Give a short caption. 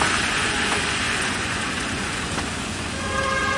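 Traffic on a rain-wet road.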